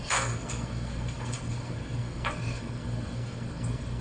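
Hands grabbing and gripping a steel pull-up bar: one sharp metallic clack just after the start, then a fainter knock about two and a half seconds in, with a few light ticks between, over a steady low hum.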